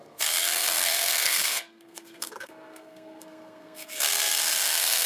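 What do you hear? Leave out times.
Cordless drill running into a pine frame rail, in two runs.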